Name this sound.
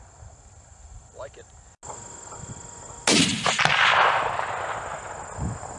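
rifle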